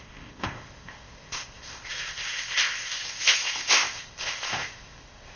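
Upper Deck Series 2 hockey card pack wrapper being torn open and crinkled: a run of sharp, irregular crackling rustles lasting about three seconds, starting around a second in, after a couple of soft taps.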